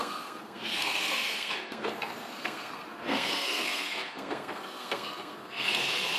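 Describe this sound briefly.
Heidelberg GTP hot foil platen press running.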